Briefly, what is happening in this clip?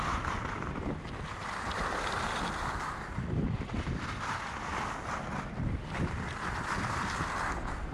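Völkl skis scraping and hissing over packed snow in a run of linked turns.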